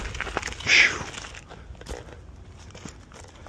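Scooter tyres rolling and crunching over dry leaves and dirt on a steep downhill trail, with small crackles and a brief rushing noise about half a second in.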